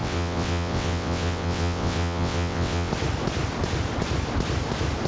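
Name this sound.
machine gun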